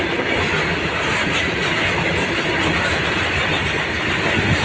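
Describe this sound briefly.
Loaded freight wagons of a long goods train rolling past close by: a steady rumble and clatter of steel wheels over the rail joints.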